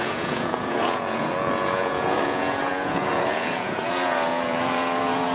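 Radio-controlled aerobatic model airplane flying, its engine and propeller running steadily with the pitch rising and falling as it throttles and manoeuvres.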